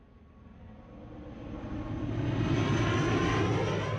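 Airplane passing overhead: engine noise with a steady high whine swells to a peak about three seconds in and then begins to fade.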